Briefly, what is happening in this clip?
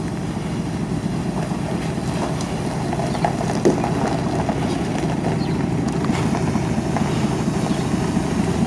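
Diesel engine of a 1985 MAN SL200 city bus running as the bus pulls slowly away across a gravel yard, growing louder as it comes nearer, with small crunches and clicks from the tyres on gravel.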